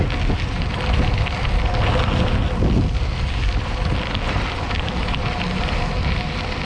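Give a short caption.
Wind rushing over the microphone while riding a bicycle, a steady low rumble with light crackle from the tyres on the trail.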